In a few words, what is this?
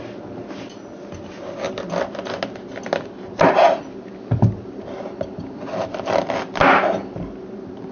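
knife chopping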